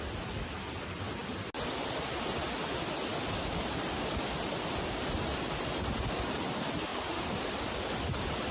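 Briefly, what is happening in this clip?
Curug Lawe, a tall waterfall, falling onto rocks: a loud, steady, dense rush of water.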